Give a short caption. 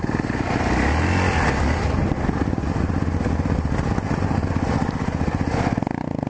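Yamaha XT660Z Ténéré's single-cylinder four-stroke engine running as the motorcycle rides along, with a steady rush of wind and road noise over it.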